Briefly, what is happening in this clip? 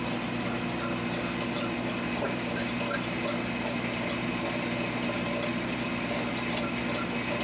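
Steady running of a 75-gallon reef aquarium's pumps and circulating water: a constant motor hum under rushing, trickling water.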